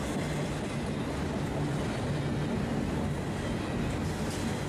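Railroad cars rolling past at close range: a steady, loud rumble of steel wheels on the rails.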